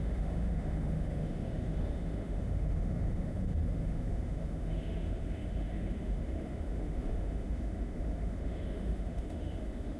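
Steady low background rumble of microphone room noise, with a faint constant high whine and a few faint short high tones about halfway through and near the end.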